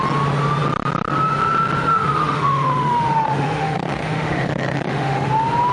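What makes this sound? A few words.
siren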